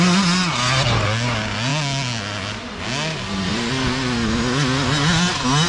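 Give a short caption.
Mini dirt bike engine revving up and down over and over as the rider works the throttle.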